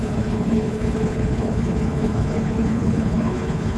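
Cabin sound of an Air France Airbus A380 on the ground, its Engine Alliance GP7200 engines running steadily: a low rumble with a steady hum through the fuselage.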